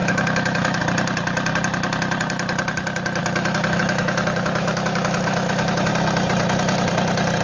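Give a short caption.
Balkan MK50-3 moped's 50cc two-stroke single-cylinder engine idling steadily.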